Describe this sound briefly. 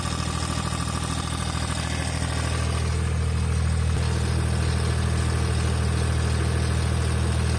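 Deutz turbo-diesel engine of a 2004 Gehl 4640 skid steer loader idling steadily, heard up close from inside the open engine compartment.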